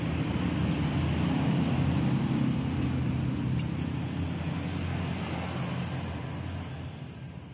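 Steady rumble of running motor vehicles and traffic, with a few light clicks about three and a half seconds in, fading out near the end.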